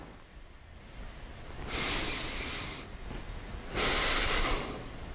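A man's controlled breathing paced to a Pilates single leg stretch: two audible breaths, a longer one about one and a half seconds in and a louder, shorter one about three and a half seconds in.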